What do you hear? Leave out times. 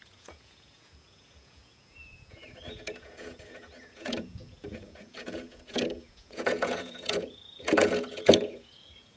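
A knife cutting and scraping through a thin clear plastic jar.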